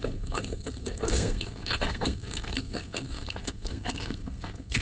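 Close-miked chewing of a mouthful of spicy seblak: a run of short, irregular clicks and crunches, busier near the end.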